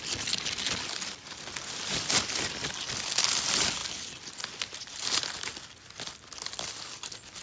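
Irregular rustling and crinkling of dry leaf litter and twigs on the forest floor as a gloved hand pushes in among them, loudest around the middle.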